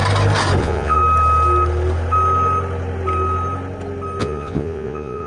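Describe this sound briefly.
CAT 226D3 skid steer's diesel engine running under load as its grapple works logs and brush.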